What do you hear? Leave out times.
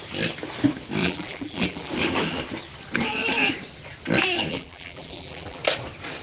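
Domestic pigs grunting repeatedly in short bouts, with a few brief clicks among them.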